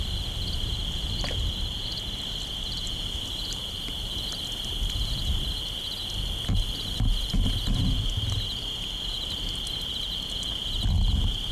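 Insects in a field, a steady high drone with regular chirps on top. A few short low thumps come around the middle and again near the end.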